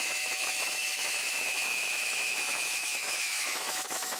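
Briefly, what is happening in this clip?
Bosch corded jigsaw cutting a curve through a thick pine board, its motor running steadily with a whine that shifts in pitch as the blade bites into the wood.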